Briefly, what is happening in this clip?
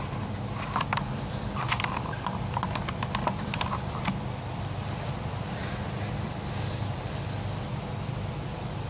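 Steady, high-pitched drone of summer insects over a low hum of open-air background.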